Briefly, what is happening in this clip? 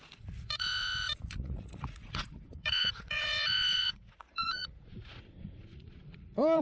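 Minelab Manticore metal detector sounding a buried target as the coil passes over the hole.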